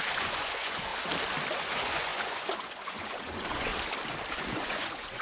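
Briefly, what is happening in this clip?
Rushing water of a shallow river riffle, with a kayak paddle dipping and splashing as it strokes through the current.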